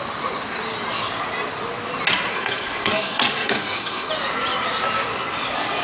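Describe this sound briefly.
Birdsong in the trees: quick, high, repeated chirping phrases, with a few short low coos between them.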